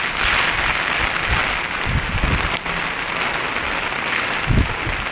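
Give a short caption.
Heavy rain pouring down steadily on pavement and roofs, with a few brief low buffets of wind on the microphone.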